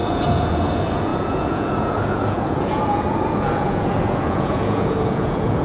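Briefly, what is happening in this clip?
Steel spinning roller coaster car rolling slowly along its track, a steady low rumble of wheels on rail.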